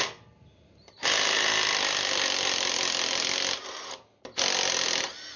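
Cordless impact driver hammering on the rotor-hub bolt that holds the chipper-shredder's rotor to the engine drive shaft, in three bursts: a short one at the start, a long one of about two and a half seconds, and a short one near the end, with the motor whirring down after each. The bolt breaks free and backs out.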